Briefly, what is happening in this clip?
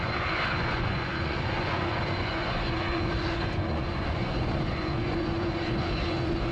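Airbus A330-300's two turbofan engines running at taxi power as the airliner rolls slowly.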